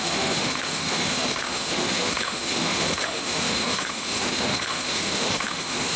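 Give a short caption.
Automatic screw-making machine running at speed: a fast, steady clatter of repeated metal strokes, with a faint high tone held underneath.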